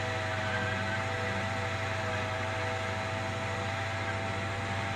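Small gas engine on a gas-converted Razor scooter running at a steady, even speed while riding, a constant drone with no revving.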